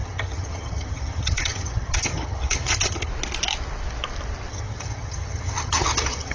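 Plastic screw caps being twisted off bottles and set down on a wooden stool, with a run of sharp clicks and taps about a second and a half to three and a half seconds in and another short cluster about five and a half seconds in.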